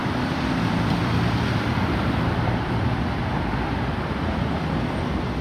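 Steady jet rumble from an Airbus A320neo's two CFM LEAP-1A turbofans as the airliner flies over at height.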